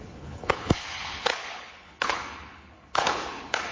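Cloth jiu-jitsu belts lashed against a person's back as they walk a belt-whipping gauntlet: about six sharp smacks at uneven intervals, each ringing briefly in a large hall.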